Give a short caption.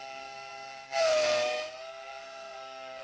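A 3D-printed mini Thunderbolt-style electromechanical siren with a single-tone five-port chopper spins up on its small electric motor and holds a steady, many-harmonic wail.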